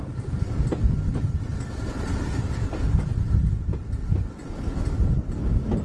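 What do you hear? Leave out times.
Steam-hauled heritage train running along the line, wheels clicking over the rail joints over a steady rumble.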